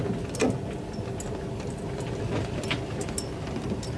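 Inside a slowly moving vehicle: a steady low engine and road hum, with scattered small clicks and rattles and one sharp knock a little over half a second in.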